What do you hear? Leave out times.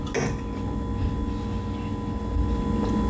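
Close-miked chewing of a mouthful of baked macaroni and cheese, soft and low over a steady background hum.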